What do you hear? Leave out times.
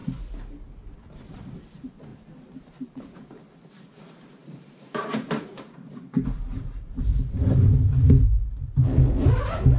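Avid Carp Quick Up Session Organiser, a pop-up fabric tackle cabinet with a metal frame and hard trays, being handled and set up: irregular clicks and knocks from the frame and trays.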